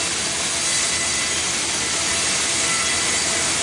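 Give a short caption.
Sawmill cutting line running: band saw, circular saws and roller conveyors making a loud, steady machinery din.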